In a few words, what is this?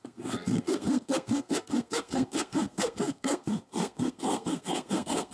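cardboard cutting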